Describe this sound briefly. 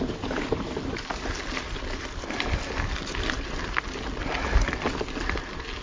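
Canyon Grand Canyon AL SL 9.0 hardtail mountain bike rolling over a rough dirt trail, its tyres on the ground with frequent clicks and knocks as it rattles over bumps and stones. Wind rumbles on the camera microphone.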